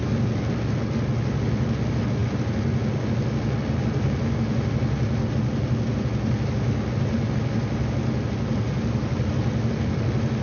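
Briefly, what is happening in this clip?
A truck's engine drones steadily at cruising speed, heard from inside the cab, along with constant road and tyre noise.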